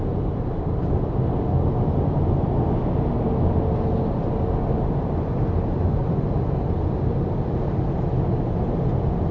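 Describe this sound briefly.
Steady tyre and road noise from a 2023 Tesla Model Y at highway speed: a deep, even rumble with no engine note, since the car is electric.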